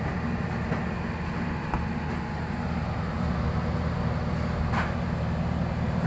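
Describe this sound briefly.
A commercial ice maker running, with a steady low hum from its refrigeration compressor and condenser fan.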